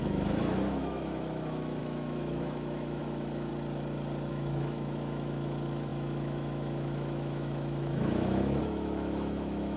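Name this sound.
generator engine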